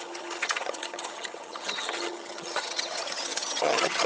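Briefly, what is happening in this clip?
Paper seed packets being shuffled and handled, with crinkling of a plastic wrapper and scattered clicks. A few louder knocks come through.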